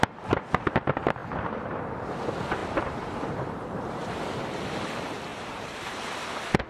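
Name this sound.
fireworks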